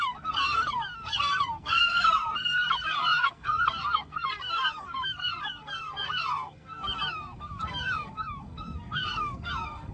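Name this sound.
birds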